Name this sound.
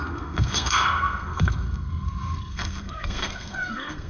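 impacts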